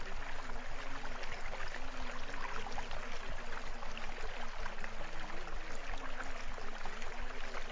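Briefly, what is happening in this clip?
Steady rushing noise like a flowing stream, with a steady deep hum beneath it; the loudness pulses rapidly and evenly throughout.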